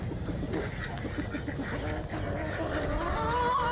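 Backyard poultry calling, with a long wavering call that starts about three seconds in and grows louder. Soft footsteps on wet grass run underneath.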